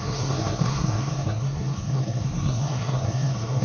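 Steady low hum of a vehicle's running engine, heard from inside the car's cabin, rising slightly at first and then holding even.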